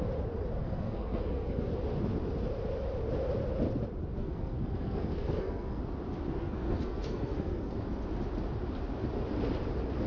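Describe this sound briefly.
Car driving along: steady road and wind noise with a low drone that wavers slightly.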